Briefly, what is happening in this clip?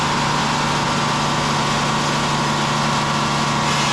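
Sawmill running while it saws a pine log: a steady engine drone under the sawing.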